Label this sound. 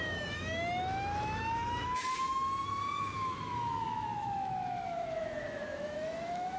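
siren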